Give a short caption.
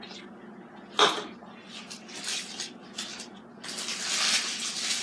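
Close-up eating sounds: sipping from a can of Red Bull.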